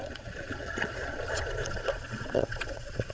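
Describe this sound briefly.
Underwater sound picked up through a diving camera: a steady, muffled low rumble with scattered clicks and knocks throughout, a few of them louder.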